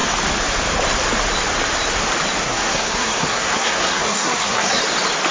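Small, shallow stream running over stones and gravel, a steady rush of water.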